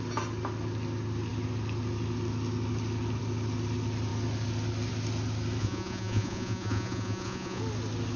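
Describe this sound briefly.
Food sizzling on a hot teppanyaki griddle over a steady low hum.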